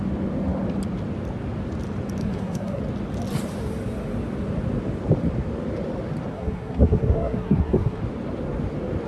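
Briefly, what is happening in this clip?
Wind buffeting the microphone over a steady low background rumble.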